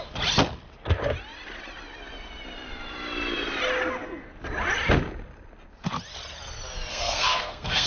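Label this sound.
RC car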